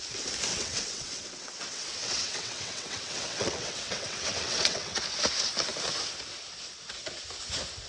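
Snowshoe footsteps crunching in snow and loaded sleds dragging over the snow, an irregular run of crunches and scrapes.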